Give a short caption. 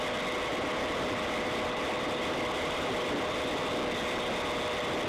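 A motorized bicycle's 70cc two-stroke Black Stallion kit engine running loud and steady under way at cruising speed.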